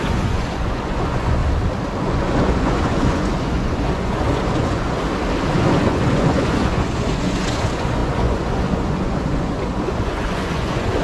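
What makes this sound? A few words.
ocean waves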